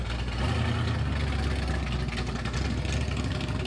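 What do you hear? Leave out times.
Classic American cars' engines running as they drive slowly past one after another.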